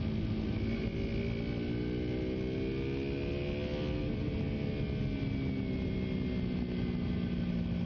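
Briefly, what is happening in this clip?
KTM RC200's 200 cc single-cylinder four-stroke engine pulling on the move.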